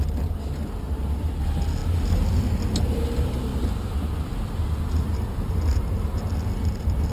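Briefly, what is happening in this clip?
Steady low rumble of a small vehicle carrying the camera along the pavement, with road and wind noise.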